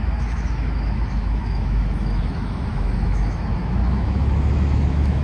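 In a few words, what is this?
engine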